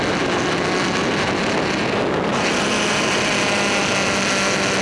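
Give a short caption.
Kawasaki Z1000SX inline-four engine running steadily at road speed, heard under heavy wind rush on the microphone that swells and eases as the bike rides along.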